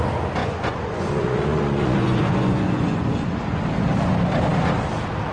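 A motor vehicle passing over steady outdoor traffic noise, its engine note falling in pitch over a couple of seconds; a broom scrapes across wet, slushy pavement a few times.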